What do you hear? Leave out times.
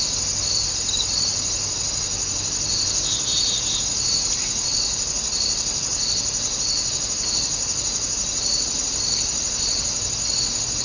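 Steady chorus of insects in grass, shrill and high.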